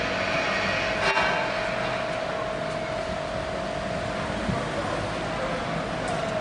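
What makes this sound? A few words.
street ambience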